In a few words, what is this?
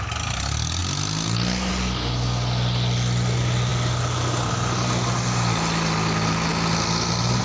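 tractor engine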